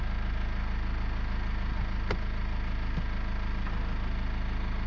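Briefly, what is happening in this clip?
Peugeot 407 SW engine idling steadily, with a few sharp clicks from the electric mirror adjustment switch being pressed.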